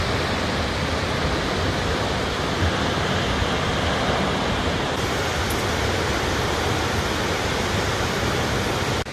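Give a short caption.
Shōmyō Falls, a very tall waterfall, pouring down: a steady, loud rush of falling water and spray.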